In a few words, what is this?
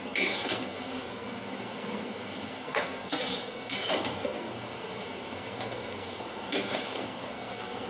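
ladle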